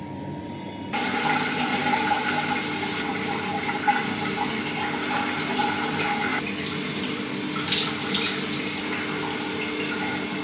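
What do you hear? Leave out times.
Shower water running in a steady rush.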